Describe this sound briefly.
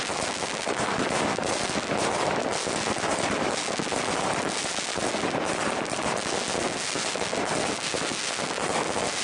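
New Year's Eve fireworks: rockets and aerial shells bursting overhead in a dense, unbroken run of bangs and crackling.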